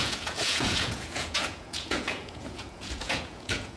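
Sword-and-shield sparring: a series of sharp knocks and thuds at irregular intervals as swords strike shields and each other, echoing in a hard-walled room.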